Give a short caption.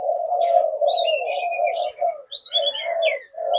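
Spotted doves cooing almost without pause, many coos overlapping, while small birds chirp high above them.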